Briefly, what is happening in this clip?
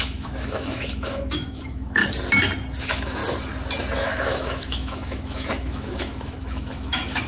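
Chopsticks and metal spoons clinking and scraping against ceramic bowls of noodle soup, with a few sharper clinks scattered through.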